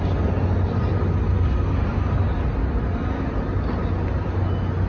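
Steady outdoor background rumble with a low hum and an even hiss, without distinct events.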